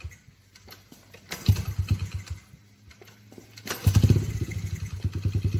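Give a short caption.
Honda XR50R's small four-stroke single-cylinder engine being kick-started. Two kicks turn it over with brief runs of firing pulses.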